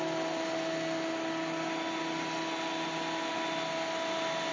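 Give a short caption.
Benchtop thickness planer's motor running steadily at full speed, a loud, even whine.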